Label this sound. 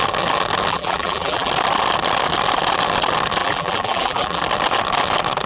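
bicycle tyres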